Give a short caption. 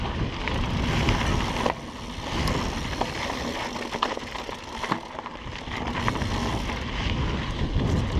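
Mountain bike riding fast down a dirt trail: tyres rolling and the bike clattering over rocks.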